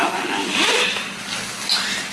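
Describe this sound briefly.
Zipper on a baby bag's pocket being pulled, with rustling of the bag and its contents as the pocket is searched: a few short scraping strokes.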